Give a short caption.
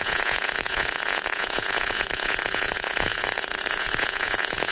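CO2 semi-automatic (MIG) arc welding with low-current solid wire at about 120 amps and 18.4 volts, laying a vertical fillet weld with a weave: a steady, dense crackle of the arc throughout.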